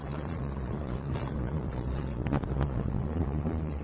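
Wind rushing over the microphone of a moving motorcycle, a steady low rumble with the bike's engine running underneath.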